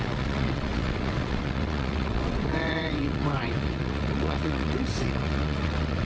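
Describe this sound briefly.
Patton HF-50 electric fan heater running on its high heat setting: a steady rush of air from its fan with a low motor hum.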